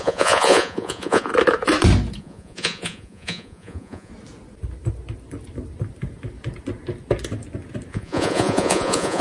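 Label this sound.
keyboard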